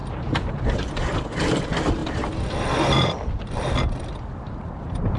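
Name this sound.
winch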